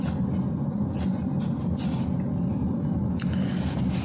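Soldering iron tip scraped against the tip cleaner in its case, giving a few faint scratchy rustles over a steady low hum.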